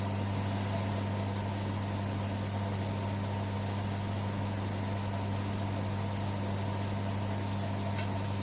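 Kitchen cooker hood extractor fan running: a steady low hum with an even airflow hiss, unchanging throughout.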